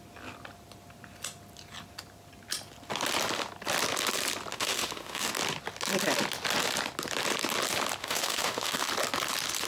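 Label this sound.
chips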